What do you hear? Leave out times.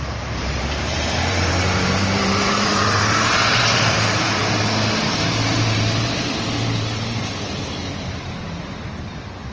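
Street traffic: vehicles passing on a city road.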